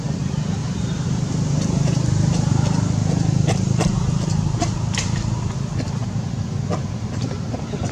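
A low motor rumble that swells about two seconds in and eases off again, with a few sharp clicks in the middle and near the end.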